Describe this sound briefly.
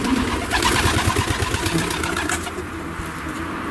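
Maltese pigeon cock cooing in low, repeated notes.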